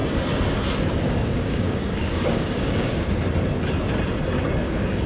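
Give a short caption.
Freight wagons rolling past, the wheels clattering and clanking over rail joints and points.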